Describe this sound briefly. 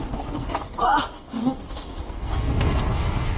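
Mountain bike rolling fast down a dirt and gravel trail, recorded on a helmet or chest-mounted action camera.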